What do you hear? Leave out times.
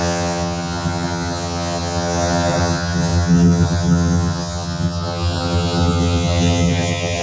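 Small two-stroke engine of a Blade GP 767 backpack power sprayer running steadily at a constant speed while driving its spray pump, growing louder as it comes close.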